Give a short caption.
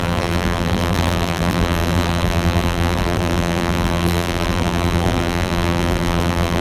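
Steady mechanical rumble and hum of an airport terminal overlooking the apron, with one steady low tone and a couple of faint clicks.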